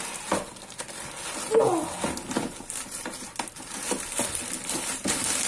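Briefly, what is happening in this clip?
Thin plastic bag crinkling and rustling as it is handled around an iRobot Roomba S9+ Clean Base, with scattered clicks.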